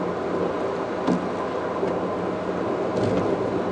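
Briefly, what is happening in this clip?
Car driving at highway speed, heard from inside the cabin: steady tyre and road noise with a constant engine and drivetrain hum.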